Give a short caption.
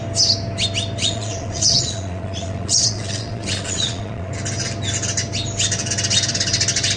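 House sparrows chirping, a fledgling begging while an adult male feeds it: repeated short, sharp chirps all through.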